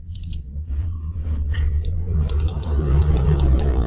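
Computer mouse button clicked again and again in quick runs of two to four clicks, a few shortly after the start and more from about two seconds on, as a dialog's spinner arrow is pressed to step a value up. A steady low rumble runs underneath.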